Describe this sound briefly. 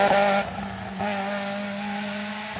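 Peugeot 106 rally car's engine at full throttle on a stage, growing louder as it approaches, changing pitch with the gears as it passes close.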